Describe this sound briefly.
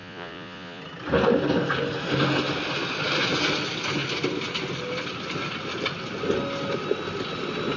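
A JCB Eco Xpert backhoe loader's diesel engine running and revving as it works.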